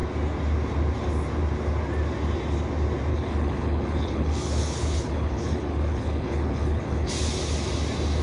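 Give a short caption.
Inside an Irish Rail 2800 class diesel railcar on the move: a steady low rumble of the underfloor engine and the wheels on the track.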